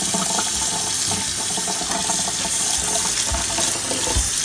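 Kitchen faucet running in a steady stream, splashing onto a spaghetti squash and into the sink as the squash is washed, with a few soft knocks in the second half.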